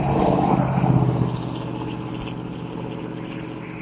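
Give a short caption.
Traffic passing on the street.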